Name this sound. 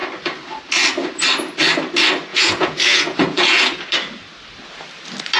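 ratchet wrench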